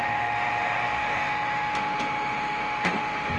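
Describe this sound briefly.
Electric hair clipper running with a steady buzz as it is pushed up through a boy's hair at the side of the head.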